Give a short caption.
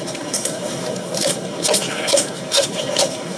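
Knife chopping mustard greens on a plastic cutting board: a few scattered taps.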